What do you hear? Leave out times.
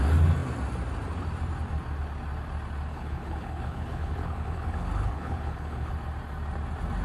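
Shantui crawler bulldozer's diesel engine running steadily.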